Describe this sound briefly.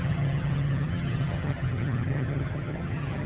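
Engine noise of an aircraft flying low past.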